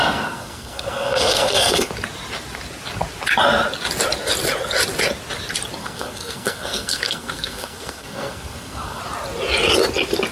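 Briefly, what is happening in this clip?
Close-miked eating sounds of someone chewing dumplings from rice-cake dumpling soup, with wet smacking clicks throughout.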